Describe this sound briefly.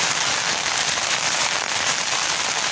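Steady rain falling in an even, unbroken hiss.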